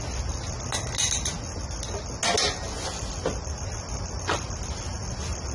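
Steady high chirring of crickets or other insects, with a few sharp light metallic clicks and clinks of engine parts being handled: a quick cluster of them about a second in, a double about halfway, and single ones later.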